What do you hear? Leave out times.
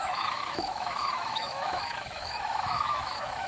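A dense, continuous chorus of many overlapping animal calls.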